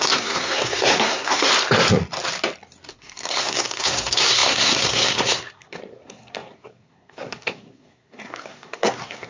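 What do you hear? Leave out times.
Bubble wrap being pulled open and crinkled by hand, in a dense, continuous rustle.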